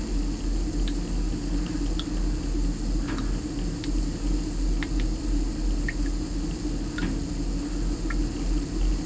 Woodbridge, UK - leaky connection with spray & drip